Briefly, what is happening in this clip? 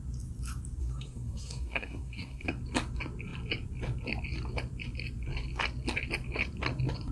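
A person chewing close to the microphone, with frequent crisp crunches as crispy fried food breaks between the teeth.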